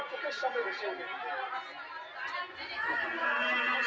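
Voices: speech with crowd chatter.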